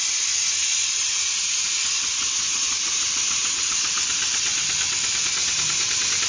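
Steady, high hiss of compressed air leaking from a standing railway freight wagon's air brake system.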